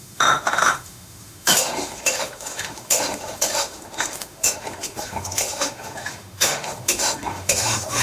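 Flat metal spatula stirring and scraping sun-dried lentil dumplings (bori) around a metal kadhai in irregular strokes, with a light sizzle of the dumplings frying in oil.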